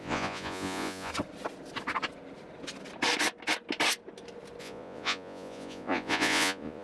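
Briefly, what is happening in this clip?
A screwdriver scraping and clicking against the metal latch and hinge hardware of an old painted wooden box as the hardware is taken off. The scrapes and knocks are scattered.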